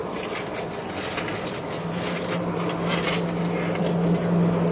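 Aluminium foil taco wrapper crinkling softly in a hand, small scattered crackles inside a car, over a steady low hum that comes in about two seconds in.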